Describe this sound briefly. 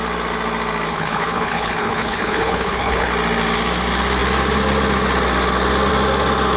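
GAZ Sobol 4x4 van's engine running under load as the van ploughs through deep untracked snow, growing steadily louder as it approaches.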